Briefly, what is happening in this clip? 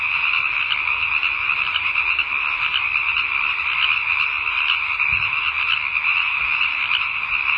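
Steady, dense chorus of calling night creatures, with no break or change.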